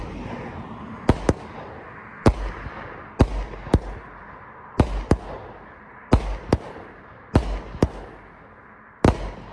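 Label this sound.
fireworks cake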